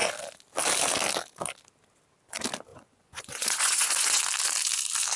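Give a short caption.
Small plastic packets of seed beads crinkling as they are handled and torn open, with beads pouring from them into the compartments of a plastic organizer box. The sound comes in separate bursts with sharp silent gaps between.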